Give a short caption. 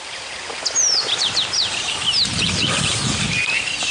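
Wild birds calling in the bush: many short, quick downward whistles.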